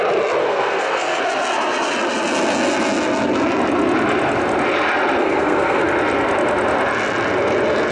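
Loud, steady jet noise from a Belgian Air Force F-16's single Pratt & Whitney F100 afterburning turbofan as the fighter flies its display.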